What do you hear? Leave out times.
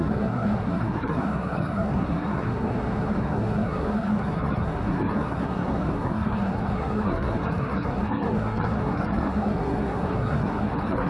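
A two-seat Spitfire's Rolls-Royce Merlin V12 engine running steadily in flight, a constant low drone mixed with the rush of air past the cockpit.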